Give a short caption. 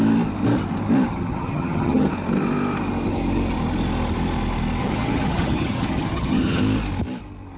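A motor vehicle's engine running.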